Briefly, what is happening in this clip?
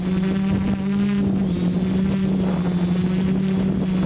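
Quadcopter's electric motors and propellers buzzing steadily, heard from the GoPro mounted on the craft.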